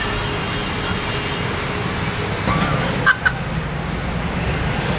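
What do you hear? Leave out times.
Steady low rumble of busy urban background noise, like traffic.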